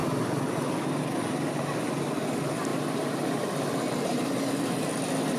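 Steady outdoor background noise, a low, even rumble with no distinct events, that drops out for a moment near the end.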